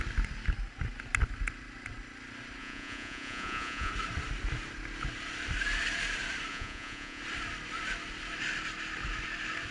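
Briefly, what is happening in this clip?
Yamaha TW200's single-cylinder four-stroke engine running at a steady pace while riding over gravel and sand. Constant irregular low thumps of wind buffeting the microphone.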